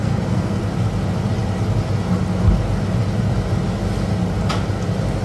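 Steady low hum with a single dull knock about two and a half seconds in and a short sharp click near the end.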